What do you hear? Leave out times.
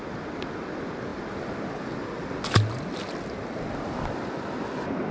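Steady rushing of a flowing river current.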